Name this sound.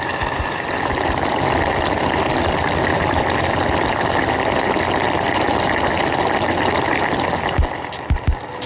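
boiling pot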